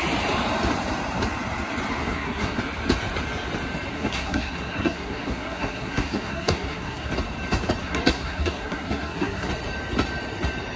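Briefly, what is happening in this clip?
Amtrak passenger train of Amfleet coaches rolling past close by: a steady low rumble of wheels on rail, with dense clicks and clunks of wheels over rail joints and a faint steady high whine.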